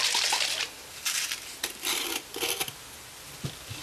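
Plastic bottle of copper patina solution being shaken, with quick clicks and rattles, then its cap twisted off with a few short, faint scratchy scrapes.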